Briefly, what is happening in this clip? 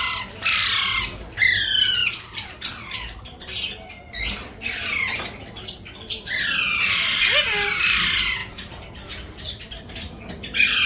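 Alexandrine parakeets giving harsh, loud squawks that fall in pitch, one after another in quick series.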